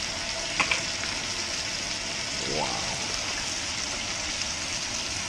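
Cusk fillets frying in oil in a pan on a camp stove: a steady sizzle, with a couple of light clicks about half a second in.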